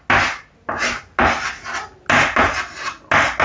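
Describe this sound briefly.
Hand-writing strokes.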